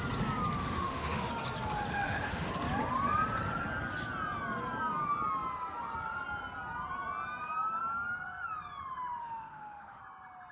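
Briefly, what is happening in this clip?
Several police sirens wailing at once, their rising and falling tones overlapping and crossing, over a low rumble.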